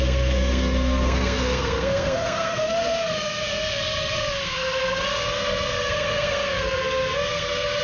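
A home-built FPV quadcopter's brushless motors and propellers whine steadily, heard through the onboard camera, with the pitch wavering slightly as the throttle changes while the drone flies low over the field.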